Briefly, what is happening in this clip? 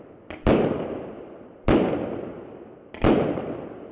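A 0.8-inch, 64-shot firework cake (aerial repeater) firing shot after shot, each a sharp bang with a fading tail.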